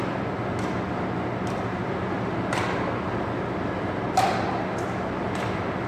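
Badminton rally: sharp cracks of racket strings hitting a shuttlecock about once a second as the players trade shots, each with a short echo, the loudest about four seconds in. A steady low hum runs underneath.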